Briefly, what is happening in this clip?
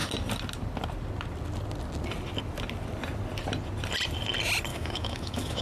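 Plastic tail tidy bracket and its wiring being handled as wires are pushed through a rubber grommet: scattered small clicks, crackles and rubbing.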